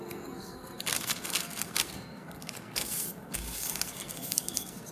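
Thin white tissue paper rustling and crinkling in short irregular bursts as it is folded over a stack of sticker sheets and pressed flat by hand, with a low thump on the desk about three seconds in.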